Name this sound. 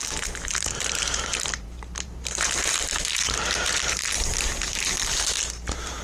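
paper packaging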